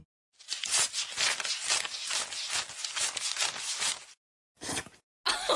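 Paper banknotes being flicked and counted by hand: a quick run of crisp rustles and snaps for about four seconds. Near the end a run of short, high-pitched sounds starts, repeating a few times a second.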